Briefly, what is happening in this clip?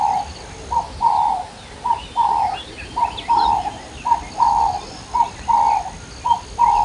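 A bird calling in the background.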